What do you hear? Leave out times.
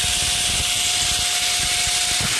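Angle grinder running continuously and cutting notches bit by bit into thin sheet metal cut from a can. Its steady whine breaks off again and again as the disc is pressed into the metal.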